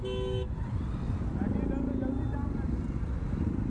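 A vehicle horn toots once, briefly, near the start, over the steady low rumble of many motorcycle engines running in packed traffic.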